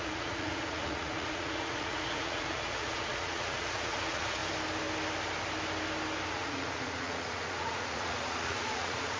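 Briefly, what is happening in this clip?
Steady rushing noise and a low engine hum aboard a car ferry as it comes alongside the terminal ramp.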